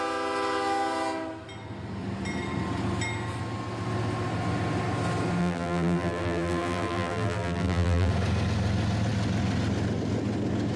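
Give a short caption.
A Nathan K5HL five-chime air horn on a CSX GE ES44DC locomotive sounds the grade-crossing signal: long, long, short, long.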